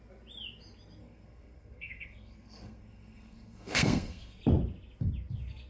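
A golf club striking the ball off a simulator hitting mat with a sharp crack about three and a half seconds in, followed by two duller thuds within the next second and a half.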